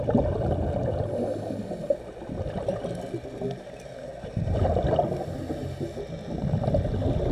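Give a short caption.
Water slapping and splashing against a camera housing at the surface, with sharp knocks.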